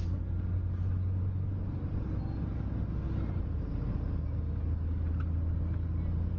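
Steady low rumble of a city bus's engine and road noise heard from inside the passenger cabin while riding through traffic.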